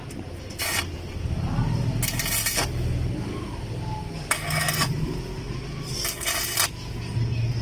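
Electric arc welding on a steel seat frame: about five short bursts of arc crackle, each about half a second long and a second or two apart, as tack welds are struck. A low steady hum runs underneath.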